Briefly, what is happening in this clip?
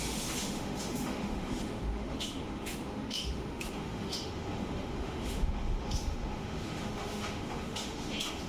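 Eating by hand from a steel plate: fingers mixing and scraping rice against the metal, with chewing, over a steady hiss.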